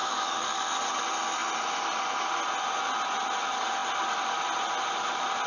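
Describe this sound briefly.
Metal lathe running in reverse while an upside-down boring bar cuts inside the bore of a mild-steel ring: a steady machine whine with several fixed tones and hiss.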